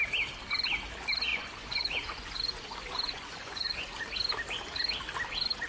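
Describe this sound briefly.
Wild birdsong.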